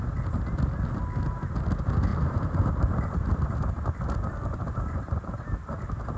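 Wind buffeting the microphone on a speedboat running at speed: a heavy, uneven rumble over the rush of water from the boat's wake.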